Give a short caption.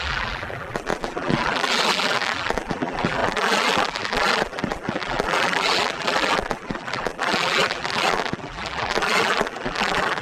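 Daytime fireworks going off.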